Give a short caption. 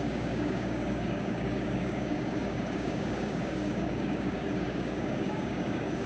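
Pet biscuit production line machinery running, a steady mechanical din of conveyors and drives.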